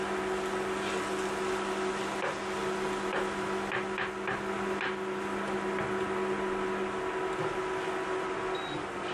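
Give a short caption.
A wooden spoon stirs food in a non-stick frying pan on an induction hob, knocking against the pan now and then.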